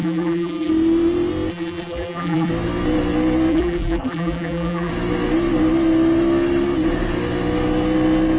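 Chevrolet Nova race car's engine under full acceleration, heard from inside the car as a steady pitched drone. It breaks briefly about three and a half seconds in and again near the end as the car shifts up.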